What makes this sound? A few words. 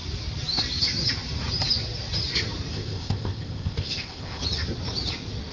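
bird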